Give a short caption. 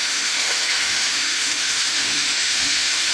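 Steady sizzling hiss from the stove, with a few soft low thuds as soaked basmati rice is scooped from a plastic bowl into a pot of boiling salted water.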